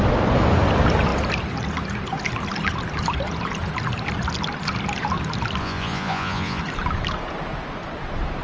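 Creek water: a steady rush of rapids for the first second and a half, then a shallow trickle over stones close by, with many small drips and gurgles.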